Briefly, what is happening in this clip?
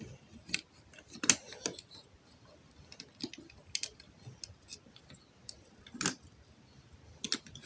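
Hard plastic toy figures clicking and knocking against each other as hands rummage through a cardboard box of toys and handle a plastic robot toy: light, irregular clacks with a few sharper knocks.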